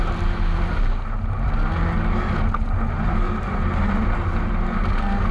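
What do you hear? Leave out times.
Ford Fiesta R5 rally car's turbocharged 1.6-litre four-cylinder engine, driven hard, revving up and dropping again and again through quick gear changes. It is heard from a camera mounted on the outside of the car, over steady road and wind noise.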